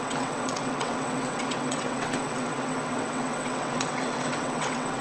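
Scattered light clicks of a computer mouse, a few irregular clicks a second apart, over a steady low hum.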